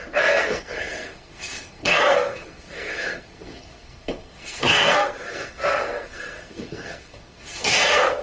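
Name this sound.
breathing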